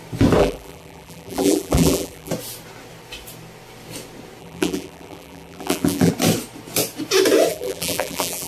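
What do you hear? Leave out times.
Unboxing handling noises: a cardboard box being opened, with plastic wrap, a paper manual and a plastic accessory bag rustling and crinkling. Scattered knocks and clicks come in irregular clusters as items are picked up and set down on a wooden table.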